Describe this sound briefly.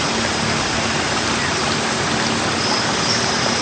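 Shallow river running over rocks.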